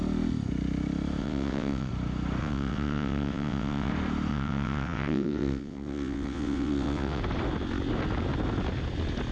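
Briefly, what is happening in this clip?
Yamaha supermoto motorcycle engine under way, revved up and down again and again as the bike is lifted into a wheelie.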